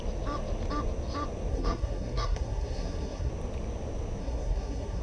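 A bird calling a run of about six short, evenly spaced notes, roughly two a second, which stop about halfway through, over a steady low background rumble.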